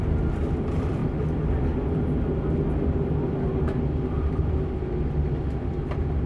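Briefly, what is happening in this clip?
Cabin noise of a Boeing 747-8 rolling slowly on the runway after landing: a steady low rumble from the wheels and the GEnx engines at idle, with a faint steady hum and an occasional light rattle.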